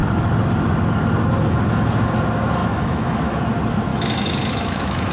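Diesel freight locomotive's engine giving a steady low rumble as it approaches slowly. A steady hiss starts suddenly about three and a half seconds in.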